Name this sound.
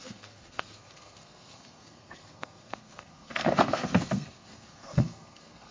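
goat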